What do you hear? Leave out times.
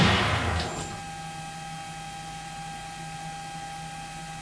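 A few light clicks.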